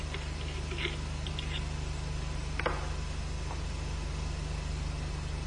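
A few light metal clicks as a hook spanner and a spacer are taken off the clutch shaft of an MZ 250/251 motorcycle engine: two soft clicks just after the start and a sharper one about two and a half seconds in. A steady low electrical hum runs underneath.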